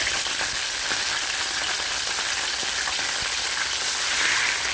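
Blended fresh tomato hitting a hot oiled pan and sizzling loudly and steadily, a dense crackle of liquid frying.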